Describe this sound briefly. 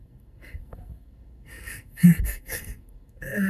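A man's allergy sneeze.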